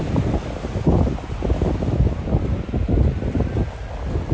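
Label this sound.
wind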